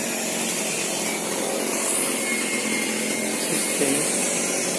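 Small sawmill's stationary engine and belt-driven saw running steadily, a continuous mechanical drone.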